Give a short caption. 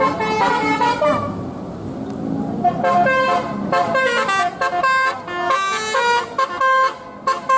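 Tour bus telolet horn, a set of roof-mounted air-horn trumpets sounded in quick sequence, playing a fast tune of short notes that step up and down in pitch.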